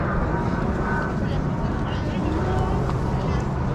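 Voices of several people talking in the background over a steady low hum.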